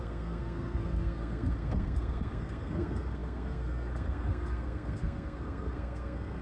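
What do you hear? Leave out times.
A roughly 30-year-old Komatsu PC210 hydraulic excavator's diesel engine running steadily under load as the machine crawls up onto a steel lowboy trailer deck, pushing with its boom.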